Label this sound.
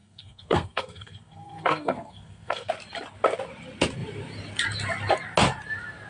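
rooster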